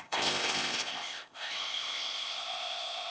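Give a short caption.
A few clicks.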